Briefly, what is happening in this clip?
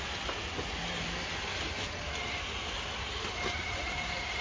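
Steady rush of shallow creek water.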